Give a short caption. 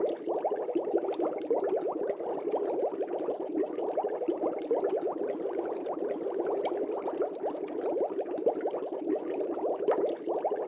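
Steady bubbling water, a dense unbroken stream of small pops and gurgles: the sound of aquarium air bubbles.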